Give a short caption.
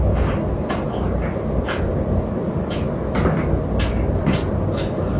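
Eating at a table: scattered clicks and taps of chopsticks and a spoon against plastic takeout containers and a bowl of stew, with mouth noises of eating, over a steady low room hum.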